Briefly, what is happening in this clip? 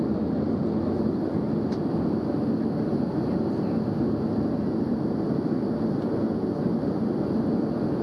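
Steady cabin roar of an Embraer ERJ-145XR regional jet in flight on approach, heard from inside the cabin: its rear-mounted Rolls-Royce AE 3007 turbofans and airflow over the fuselage, with a steady low hum running through it.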